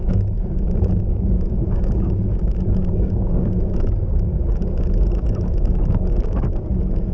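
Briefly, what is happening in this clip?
Steady, loud rumble and rattle of a cyclocross bike being ridden over rough off-road ground.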